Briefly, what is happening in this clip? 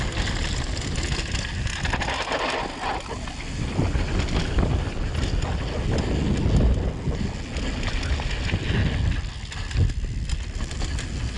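Wind buffeting the microphone of a camera on a mountain bike descending a dirt trail, mixed with the tyres rolling over rocky dirt and the bike rattling over bumps in scattered knocks.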